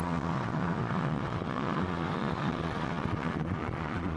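Steady rumble of a moving car, with wind buffeting the microphone.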